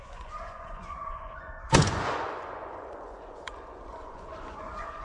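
Hunting hounds baying steadily on a deer's trail, then a single loud gunshot about one and a half seconds in that echoes away through the woods while the hounds keep baying.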